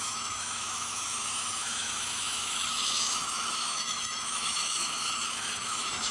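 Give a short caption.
Ultrasonic dental scaler removing tartar from teeth, its water spray and the dental suction tube making a steady hiss with a faint steady hum underneath.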